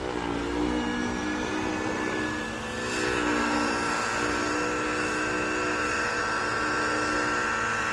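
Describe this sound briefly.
Freya 90 radio-controlled model helicopter in flight, its glow engine and rotors running with a high whine. The engine's pitch dips and comes back up again and again as it manoeuvres.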